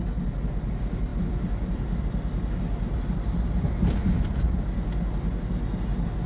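Steady low rumble of a truck's engine and road noise inside the cab while driving at speed, with a few short clicks about four seconds in.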